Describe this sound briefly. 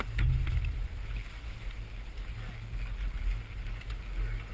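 Low, steady rumble of a detachable chairlift heard from the chair.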